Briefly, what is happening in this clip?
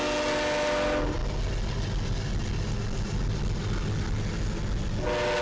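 A freight train of loaded flatcars rolling past.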